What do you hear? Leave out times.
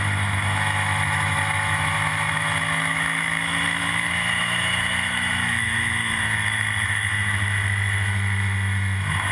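Classic BMW racing sidecar outfit's engine running hard at speed, heard from the machine itself, with wind and road rush.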